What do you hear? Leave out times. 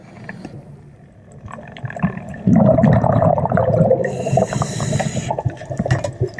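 A diver's breathing and exhaled bubbles, heard underwater.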